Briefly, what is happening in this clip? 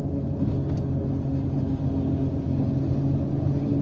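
Car tyres running over a steel grid bridge deck, heard from inside the car: a steady low rumble with a droning hum.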